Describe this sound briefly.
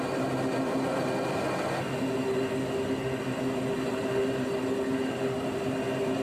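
Steady drone of the LC-130H's four Allison T56 turboprop engines and propellers, heard from inside the aircraft, with several fixed humming tones. The tone of the drone shifts abruptly several times.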